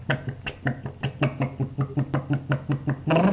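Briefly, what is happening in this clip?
A person imitating a motorcycle engine with their mouth, a rapid rhythmic putt-putt of pulses over a steady low hum.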